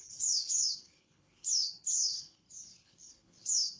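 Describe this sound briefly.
Female white-eye (pleci) calling noisily for a male.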